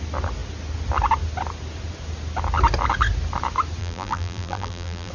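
Hairless guinea pig making soft, short squeaks, about a dozen in an irregular string with a quick flurry around halfway.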